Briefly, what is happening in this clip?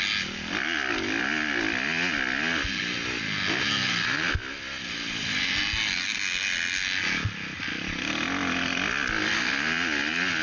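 Onboard sound of a Honda CRF250R four-stroke motocross bike racing: the engine revs up and down over and over as the rider accelerates, shifts and backs off for the turns, with sudden drops when the throttle closes and a few sharp knocks.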